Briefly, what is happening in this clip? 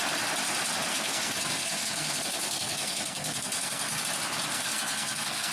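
New Holland T7.210 tractor and New Holland BB9060 large square baler running under load while baling grass.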